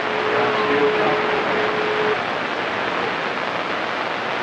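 CB radio receiver hissing with band static between transmissions, with a steady whistle under the noise that cuts off about two seconds in and faint garbled voice fragments about a second in.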